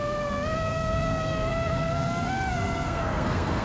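FPV quadcopter's four iFlight Cyber Xing 2207.5 1777kv brushless motors whining at a steady pitch in flight, with a brief rise in pitch a little past halfway. Wind and prop wash rush over the onboard camera's microphone.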